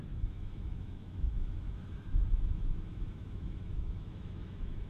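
Claas Lexion 8900 combine harvester working in the field: a steady engine and machinery drone with a heavy low rumble.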